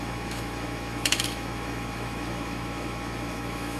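Steady low electrical hum, with a brief cluster of light clicks a little over a second in as taped resistors and LEDs are picked up and handled.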